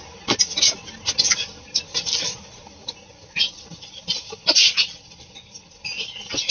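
A hand kneading and squeezing thick rice-flour and sugar batter in a stainless steel pot to smooth out the lumps, giving irregular wet squelches and slaps, the loudest about four and a half seconds in.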